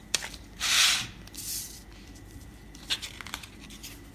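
Paper leaflet and booklet rustling and sliding as they are handled out of a plastic CD jewel case, with a few light clicks and taps. The loudest rustle is a short swish about a second in, with a smaller one just after.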